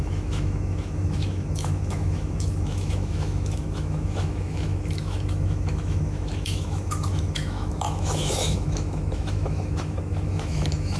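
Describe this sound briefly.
Close-miked chewing and crunching of dahi puri, with short clicks of cutlery against a foil-lined plate, over a steady low hum.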